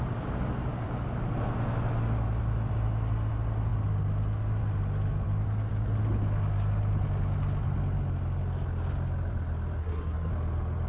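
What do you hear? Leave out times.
Motorhome engine running steadily as the van drives along a sandy dirt track, with its tyres rolling over the sand.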